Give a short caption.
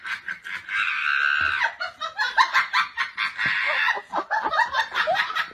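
A person laughing in several bouts.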